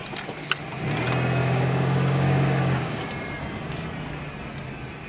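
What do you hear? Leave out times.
Supercharged 3800 V6 of a Pontiac Grand Prix GTP with aftermarket headers, heard from inside the car under two accelerations: the engine note climbs, falls back.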